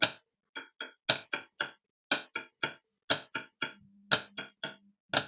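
Sharp percussive taps playing the contragalopa rhythm (two sixteenth notes then an eighth note), repeated in groups of three strokes at about one group a second, as a demonstration of the cell on a quarter-note pulse.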